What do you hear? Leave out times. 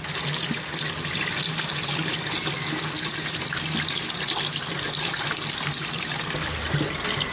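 Tap water running into a stainless steel sink and splashing over a snake's body as it is rinsed and rubbed by hand.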